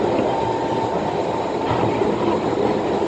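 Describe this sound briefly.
Interior running noise of a Kawasaki C151 metro train under way: a steady whine from the traction motors that slowly rises in pitch as the train picks up speed, over a constant rumble of wheels on track.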